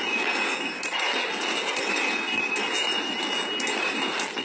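Three stainless steel cups being slid and shuffled quickly across a wooden tabletop: a continuous scraping rattle with small clinks as the metal cups knock together, with a faint metallic ring running through it.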